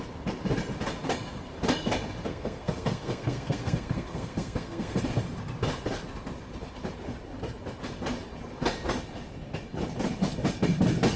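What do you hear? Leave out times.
Wheels of a moving passenger train clattering over rail joints and junction points.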